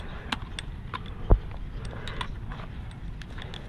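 Scattered light metallic clicks and ticks from a gear puller clamped on a car air-conditioning compressor's clutch pulley as it is handled and set up for pulling, with one low thump about one and a half seconds in.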